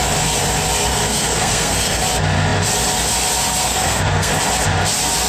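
A 4 x 36 inch belt sander running while a small wooden block is pressed against the moving belt and sanded. It makes a steady, dense rubbing noise that changes briefly a few times as the block is shifted on the belt.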